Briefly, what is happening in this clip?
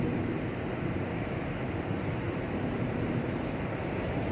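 Toyota Wigo being driven: steady engine and road rumble, with a few short knocks.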